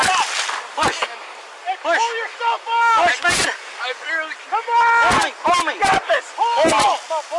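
Short, strained shouts and grunts from several men hauling a man out of icy water, too broken to make out as words, over a steady hiss. Sharp knocks scattered throughout come from the body-worn camera bumping and rubbing against clothing.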